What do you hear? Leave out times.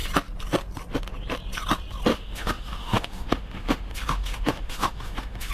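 Frosty crushed ice being bitten and chewed: a dense, continuous run of crisp cracks and crunches.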